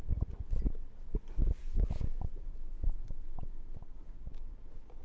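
Kittens scuffling at close range: irregular low thumps, loudest about a half and one and a half seconds in, with lighter knocks and clicks scattered throughout.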